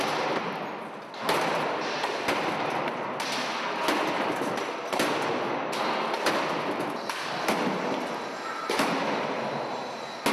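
Sledgehammers and poles repeatedly smashing household appliances: irregular heavy crashing blows on metal casings, one after another, over a constant loud din.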